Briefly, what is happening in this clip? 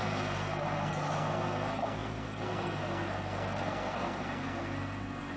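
Case 445 skid steer's four-cylinder diesel engine running, its pitch and load stepping up and down several times.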